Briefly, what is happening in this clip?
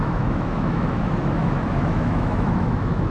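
Street traffic passing close by: vehicle engines and tyre noise.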